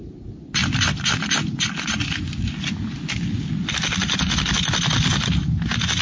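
The spine of an LT Wright Next Gen knife scraping glochids and spines off a prickly pear cactus pad in quick, repeated strokes. The scraping starts about a second in, pauses briefly, and turns denser and louder just after halfway.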